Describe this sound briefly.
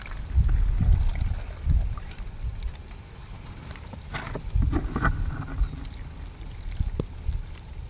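Muddy water trickling and splashing into a plastic bucket as small live fish are scooped out by hand and the water drains back through the fingers.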